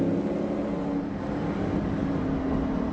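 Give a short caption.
Race car engines at speed passing close by on the straight one after another, each engine note dropping in pitch as the car goes past.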